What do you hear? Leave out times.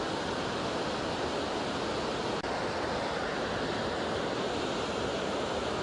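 Water pouring over a small dam's spillway: a steady, unbroken rushing.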